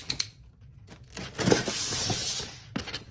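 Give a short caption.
Packing tape torn off a cardboard shipping box, with cardboard scraping and rustling as the box is slid across the table and its flaps pulled open.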